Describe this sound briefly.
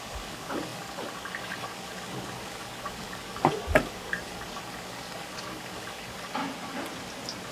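Water dripping and trickling as wet seafood is handled and cleaned.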